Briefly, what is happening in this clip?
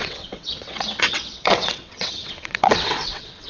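Stray puppies eating food off the ground.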